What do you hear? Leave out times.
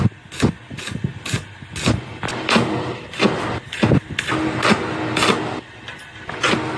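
Stick-welding electrode striking short arcs on a steel blade guard.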